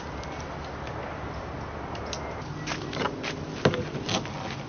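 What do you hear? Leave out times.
Scattered light clicks and knocks of fishing gear being handled and fitted onto a kayak, over a steady low outdoor hum.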